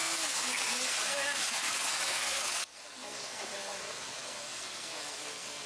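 Steady rushing noise, like running water, with faint voices in the background; about two and a half seconds in it cuts off abruptly to a much quieter rush.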